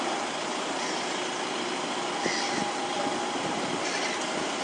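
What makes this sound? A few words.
truck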